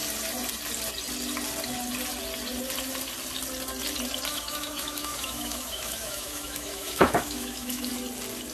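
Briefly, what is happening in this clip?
Chopped onion sizzling in hot oil in a nonstick frying pan, the hiss starting as the onion goes in. A few sharp knocks break in.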